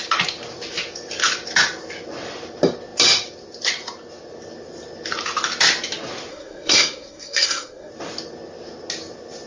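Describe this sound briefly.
Eggs being tapped and cracked against the rim of a glass mixing bowl: a run of sharp, irregular taps and clicks on glass.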